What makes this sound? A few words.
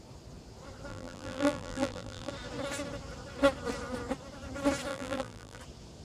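fly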